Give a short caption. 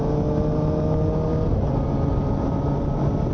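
Kawasaki ZX-4R SE's inline four-cylinder engine accelerating.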